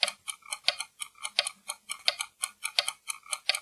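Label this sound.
ticking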